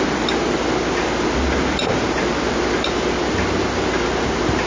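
Wire whisk beating sugar, oil and eggs in a glass bowl: a steady swishing, broken by a few sharp clicks of the tines against the glass, the loudest a double click about two seconds in.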